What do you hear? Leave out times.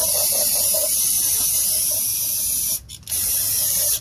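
Aerosol can of brake cleaner spraying onto the transmission oil cooler line fittings, washing them down to check for leaks.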